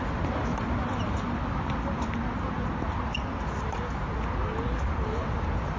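Tennis ball struck by racquets during a rally on an outdoor hard court: a few sharp pops, about half a second in and twice more around three to three and a half seconds in, over a steady low rumble.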